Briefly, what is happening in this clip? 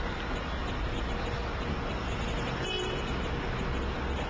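City street traffic: a steady rumble of cars, buses and scooters passing through the intersection.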